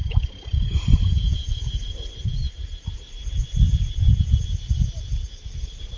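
A steady, high insect drone, cricket- or cicada-like, running through the whole stretch. Under it is an irregular low rumbling, louder at times, that most likely comes from wind on the microphone.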